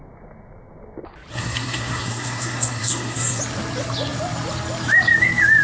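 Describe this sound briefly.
Bouvier puppy whining.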